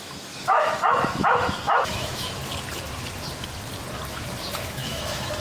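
Water from a hose pouring over a metal CVT pulley part and splattering onto the ground, running steadily from a little after one and a half seconds in. About half a second in, four short loud animal calls come in quick succession.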